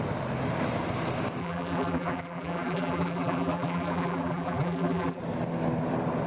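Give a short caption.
Twin-turboprop regional airliner's engines and propellers running steadily as it taxis.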